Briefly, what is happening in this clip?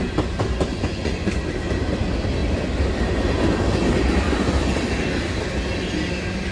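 Canadian Pacific freight train's hopper and tank cars rolling past close by: a continuous rumble of wheels on rail with clicking as the wheels cross rail joints.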